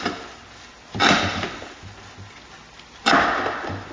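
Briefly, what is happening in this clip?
Swamp Rat Rodent Solution knife chopping through quarter-inch sisal rope on a wooden board, over and over.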